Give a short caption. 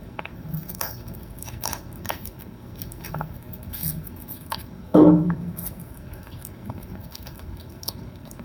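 African grey parrot biting and chewing watermelon: faint, scattered crunchy clicks of its beak in the wet flesh.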